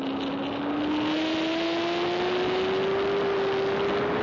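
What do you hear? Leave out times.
Onboard sound of a 2007 Honda CBR600RR's inline-four racing engine at high revs, over loud wind rush.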